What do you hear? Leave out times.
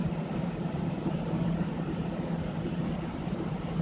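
A steady low hum with an even background hiss, unchanging throughout, from some running motor or machinery.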